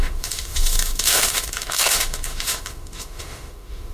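Plastic wrapper of a basketball trading-card pack crinkling and tearing as the pack is ripped open, with two louder rips, about a second and about two seconds in.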